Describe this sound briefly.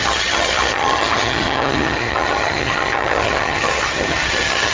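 An 1885 Gimson compound beam steam engine running slowly.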